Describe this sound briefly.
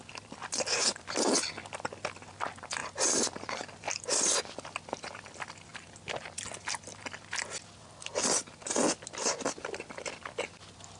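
Close-miked eating of spicy instant noodles and chewy rice cakes with melted cheese.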